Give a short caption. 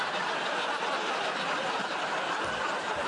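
Studio audience laughing without a break, a steady wall of laughter from many people.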